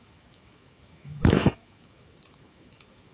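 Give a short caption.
Baby skunk crunching hard dry kibble.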